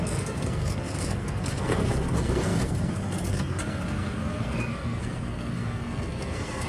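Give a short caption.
Vehicle engine running while driving over a rough dirt track.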